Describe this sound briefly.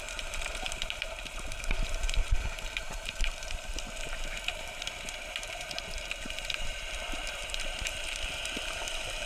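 Water noise picked up by an action camera held underwater.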